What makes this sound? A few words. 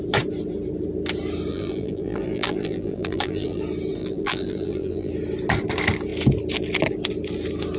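car interior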